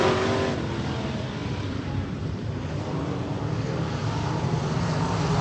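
Dirt-track race car engines running hard around the oval. They are loud at first as the pack pulls away into the turn, fade over the next couple of seconds, then build again near the end as the cars come back around.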